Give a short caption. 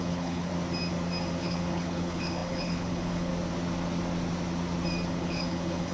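Triple-wavelength diode laser hair removal machine running with a steady hum from its cooling, and short high beeps, singly and in quick runs of two or three, as its touchscreen is tapped.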